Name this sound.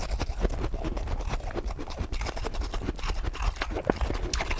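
chewing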